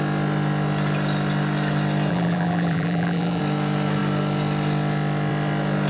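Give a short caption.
Maksindo MKS-SYB66 juice-residue separator running steadily with a motor hum as it grinds soybeans and water into soy milk and pulp.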